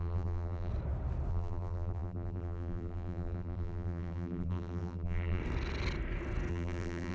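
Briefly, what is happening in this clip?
Cat purring steadily while being stroked.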